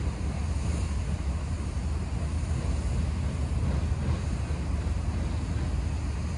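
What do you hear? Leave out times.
Freight train of loaded hopper cars rolling past: a steady, loud rumble of wheels on rail, broken by a few brief high-pitched hisses or squeals.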